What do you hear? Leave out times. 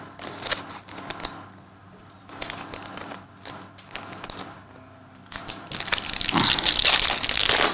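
Trading cards flicked and slid against each other in the hands, with faint scattered clicks and rustles.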